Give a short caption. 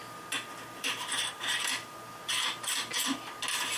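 Hands working the fittings at the rear of a Vixen VMC110L telescope.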